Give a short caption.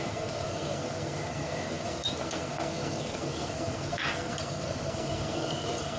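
Steady low hiss from a stove under a nonstick pan of oil warming up, with no frying yet. A few light clicks come through.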